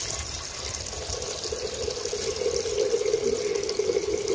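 Water running from a tap into a stainless steel pot, filling it with a steady splashing hiss.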